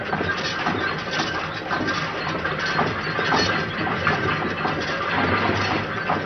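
Jean Tinguely's Méta-matic drawing machine running: a dense metallic clatter and rattle of its motor-driven arms, full of rapid sharp clicks.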